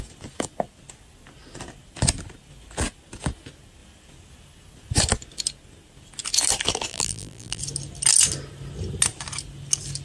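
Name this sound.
plastic wrapper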